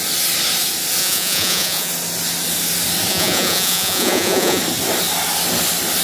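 Pressure washer spraying water onto a car door, rinsing off the pre-wash foam: a steady hiss of spray with a steady low hum underneath.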